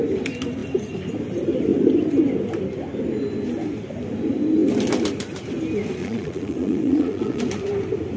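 A flock of domestic pigeons cooing, many low coos overlapping without a break. A couple of brief sharp knocks come in around halfway and near the end.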